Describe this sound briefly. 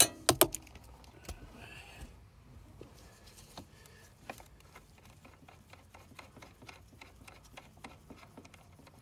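Ratchet wrench with a 14 mm socket backing off the nut on a transmission shifter cable.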